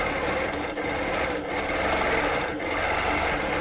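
Stand-up longarm quilting machine stitching steadily as it runs through a line of quilting.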